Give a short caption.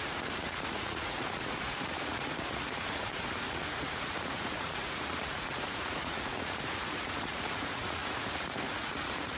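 Steady rain falling: an even hiss of countless drops striking surfaces, with a fine patter of individual drop hits.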